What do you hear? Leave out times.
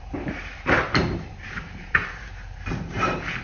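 A cast-iron Richards Wilcox woodworking vise being handled.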